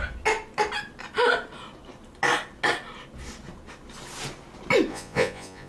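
A woman coughing repeatedly in short, separate bursts, loudest about two to two and a half seconds in, with two more about four and a half seconds in.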